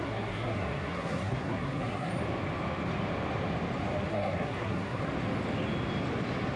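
Boeing 767's jet engines on final approach, a steady rumble that holds an even level throughout.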